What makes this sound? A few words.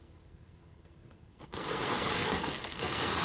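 plastic packaging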